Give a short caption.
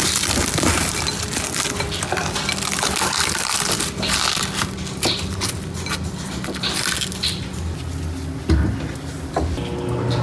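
Plastic cling wrap crinkling and tearing as it is stretched over a bowl.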